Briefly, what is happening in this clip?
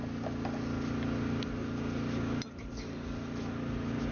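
Boat motor running steadily.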